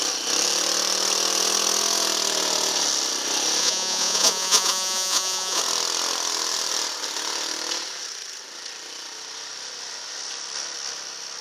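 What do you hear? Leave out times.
Engine of a Leshy 2x2M two-wheel-drive motorcycle revving up and down as it pushes through deep snow.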